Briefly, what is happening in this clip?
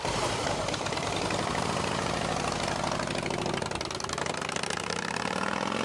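Harley-Davidson Breakout's V-twin engine breathing through a newly installed aftermarket exhaust, revving and pulling away, its pitch rising as it accelerates.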